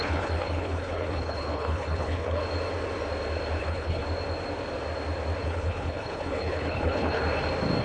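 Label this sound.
diesel locomotive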